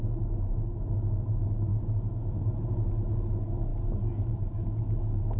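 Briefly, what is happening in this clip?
Steady low rumble of wind buffeting the microphone of a camera on a moving road bike, mixed with tyre noise on pavement.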